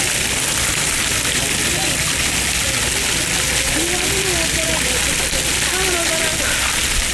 Ibagué, Tolima, Colombia - Fuiente
Fuente centro de Ibaguè- Fountain downtown ibaguè